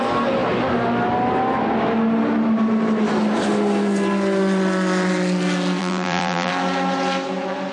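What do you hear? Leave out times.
Jaguar XJR Group C race cars' 7-litre naturally aspirated V12 engines running hard at speed.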